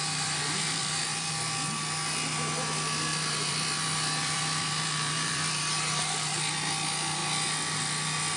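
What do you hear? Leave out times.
Electric shearing handpiece running steadily as it cuts through a vicuña's fleece: a constant hum with a thin, steady high whine above it.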